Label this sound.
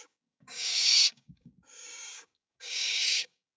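barn owl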